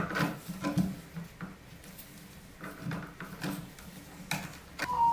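Vinyl electrical tape being pulled off the roll and wrapped around wire nuts: irregular short crackles and rustles of tape and handling, with a brief thin squeak near the end.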